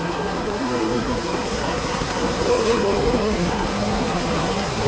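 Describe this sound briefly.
Car engine heard from inside the cabin, its revs climbing in pitch several times and dropping back between climbs as the car speeds up and slows again. These are the repeated speed-up-and-brake runs of bedding in new brake pads.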